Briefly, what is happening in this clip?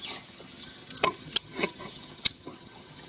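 Spices frying in oil in a metal pan over a wood fire.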